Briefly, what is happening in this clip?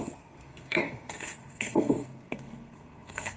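Glass jars clinking and knocking on a kitchen counter while white laundry powder is poured from one jar into another. There is a series of irregular sharp clinks.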